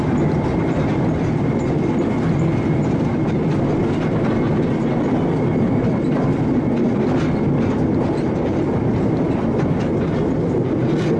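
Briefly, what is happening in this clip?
Erzberg iron mine's tour train running through a rock tunnel, heard from aboard: a steady rumble of wheels on the rails with clicks from the rail joints.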